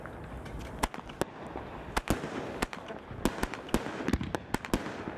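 Celtic Fireworks 'Bronze Age' barrage cake firing: sharp cracks of bursting shots, about two a second at irregular spacing, over a steady hiss.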